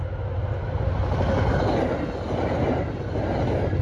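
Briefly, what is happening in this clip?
CTrail passenger train passing at speed close by: a rush of steel wheels on rail over a low rumble, swelling in three surges as the cars go by.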